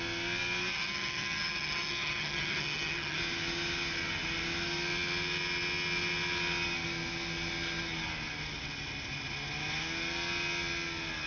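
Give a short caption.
Snowmobile engine running as the sled travels along the trail, its pitch dropping and climbing again several times with the throttle, over a steady hiss.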